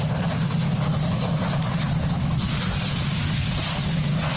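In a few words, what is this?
steam locomotive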